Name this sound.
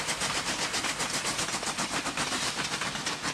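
steam locomotive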